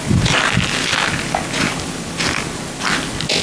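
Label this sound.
footsteps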